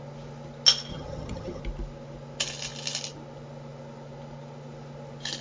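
Go stones clicking as captured white stones are picked off the board and dropped into a bowl lid. A sharp click comes about half a second in, then a few light taps, then a rattle of several stones landing together around two and a half seconds in, and one more click near the end.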